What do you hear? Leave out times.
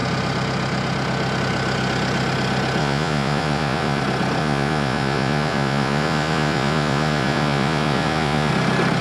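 Tractor diesel engine running steadily at idle while a twin-rotor hay rake is hydraulically lowered from its raised transport position.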